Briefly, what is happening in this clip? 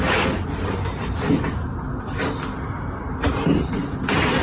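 Knife cutting through thick leather on a tabletop.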